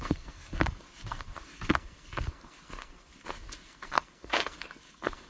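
Footsteps on a dirt woodland path, a steady walking pace of about two steps a second.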